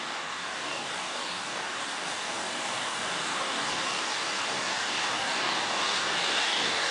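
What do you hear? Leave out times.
Boeing 757-300 jet engines running at low taxi power as the airliner rolls slowly past.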